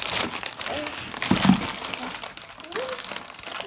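Crinkly silver foil gift wrapping being pulled and crumpled by a small child's hands, a dense crackling that is heaviest in the first two seconds, with a dull bump about one and a half seconds in.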